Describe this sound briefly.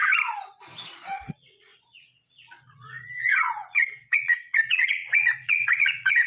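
Caged terucukan bulbul singing.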